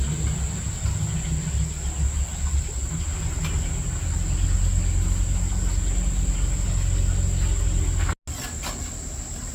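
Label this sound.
insects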